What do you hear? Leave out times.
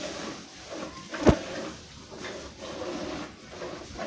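Cow being milked by hand.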